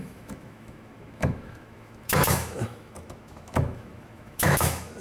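Pneumatic 18-gauge brad nailer firing 1¼-inch brad nails into a cabinet face frame: four sharp shots about a second apart, the second and fourth longer and noisier than the others.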